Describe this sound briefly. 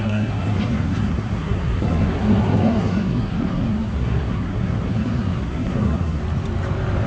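Steady street traffic noise, a low rumble of passing vehicles' engines, with voices in the background now and then.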